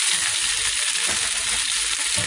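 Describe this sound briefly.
Chicken seekh kebabs sizzling in hot shallow oil in a frying pan while they are lifted out with a spatula.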